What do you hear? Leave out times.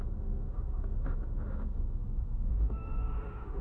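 Dashcam car's engine and road rumble.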